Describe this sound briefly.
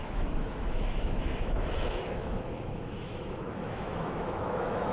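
Boeing 737 jet engines running as the airliner taxis on the runway, a steady rushing whine.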